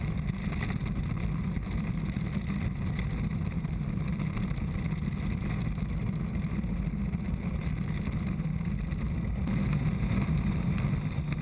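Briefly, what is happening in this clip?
Steady rushing roar of a land yacht sailing fast: wind buffeting the onboard camera's microphone over the rumble of its wheels rolling across the hard, cracked lakebed.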